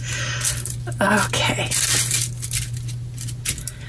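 Flat paintbrush spreading Mod Podge over a papered board: soft, scratchy brush strokes on paper, with a short vocal sound about a second in.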